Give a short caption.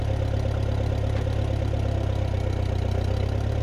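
The 1959 Case 300B (311B) tractor's four-cylinder gas engine running steadily, its note shifting slightly a few times.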